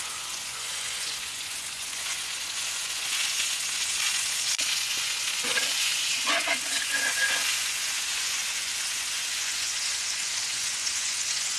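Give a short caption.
Hot oil sizzling steadily in a cast-iron pan as beef strips and vegetable halves fry, stirred and turned now and then with a knife blade.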